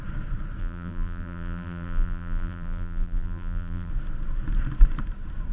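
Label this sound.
bicycle ride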